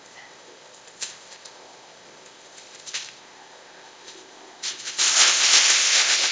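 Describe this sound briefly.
Aluminium foil crinkling and crumpling as it is folded and pressed tightly around a large bone-in steak. A few faint taps come first.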